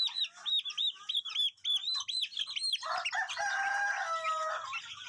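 Month-old chicks peeping loudly and rapidly, about four high arching peeps a second: the distress calls of chicks being chased and handled. About halfway through, a grown chicken gives a lower, drawn-out call lasting nearly two seconds.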